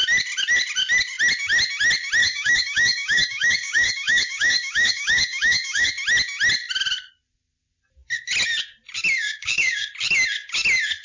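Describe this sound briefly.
Domestic canary singing.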